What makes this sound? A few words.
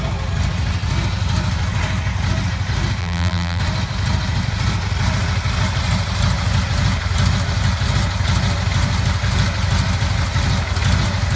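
motorcycle engine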